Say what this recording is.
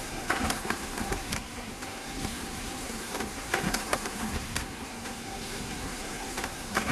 Printer - Laser
Laser jet printer: Print multiple pages.
print, machine, laser-jet-printer, laser-jet